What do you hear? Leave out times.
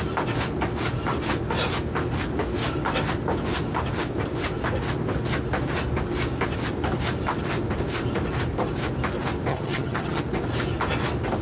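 A person doing jumping jacks: feet landing lightly on the floor in a quick, even rhythm of short thuds.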